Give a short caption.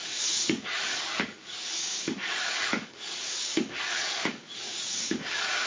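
Upright hand air pump being worked steadily to inflate a large balloon.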